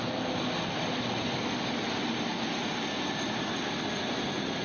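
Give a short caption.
PKP Intercity passenger train, hauled by electric locomotives EU07-317 and a broken-down EP07-1023, approaching and running into the platform.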